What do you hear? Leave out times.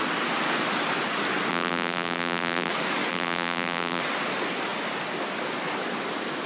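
Steady rushing hiss of snowmelt floodwater running, growing a little fainter over the stretch.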